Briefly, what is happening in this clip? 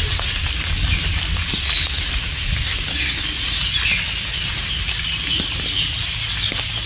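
Birdsong.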